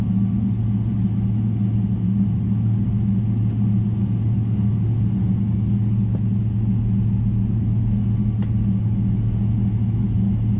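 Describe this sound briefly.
Steady cabin drone of a Boeing 777-300ER: its GE90 engines and the airflow, a constant low hum with no change in pitch or level.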